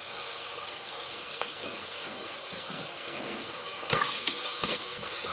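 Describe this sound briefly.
Onions and ginger-garlic paste sizzling in hot oil in an aluminium pressure cooker, stirred with a steel slotted spoon that scrapes and ticks against the pot.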